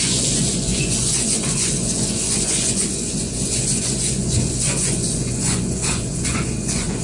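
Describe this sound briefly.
Thin plastic food-prep gloves crinkling and mashed potato squishing as hands knead and shape it, in soft irregular rustles, over a steady low hum.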